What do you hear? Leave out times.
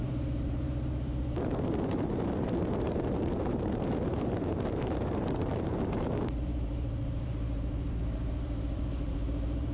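Piper Super Cub's piston engine and propeller running steadily in flight, a constant low engine hum.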